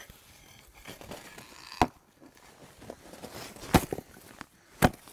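An axe chopping into a frozen block of meat and fat: three hard strikes about 1.5, 3.5 and 4.5 seconds in, with lighter knocks and scraping between them.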